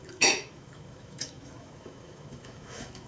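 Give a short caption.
A small fork clinking and scraping on a plate as food is cut and picked up.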